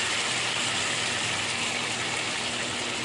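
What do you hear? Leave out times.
Curry sauce sizzling in a hot cast-iron skillet as the lid comes off.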